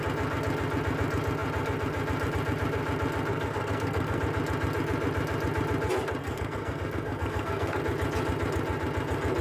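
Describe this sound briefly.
Single-cylinder diesel engine of a Kronos quick rotary hand tractor idling steadily with an even firing beat.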